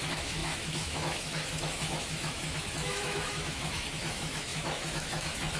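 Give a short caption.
Heavy rain falling steadily: an even hiss with the close patter of drops.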